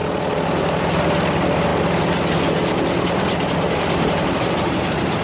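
Propeller aircraft engine drone in flight, steady and dense. It swells in at the start and fades away near the end.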